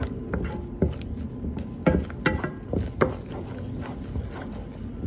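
Wooden spoon stirring a thick butter-and-flour sauce in a saucepan, knocking and scraping against the pan at irregular moments.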